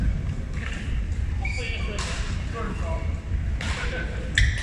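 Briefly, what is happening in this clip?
Large sports hall ambience between badminton rallies.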